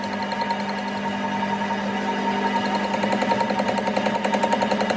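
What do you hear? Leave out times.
Metal lathe running while its cutting tool turns a steel ring blank.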